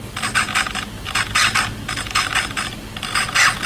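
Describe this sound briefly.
Small geared hobby servo whirring in a string of short stepwise bursts as the live-steam regulator servo drives its arm up to full steam.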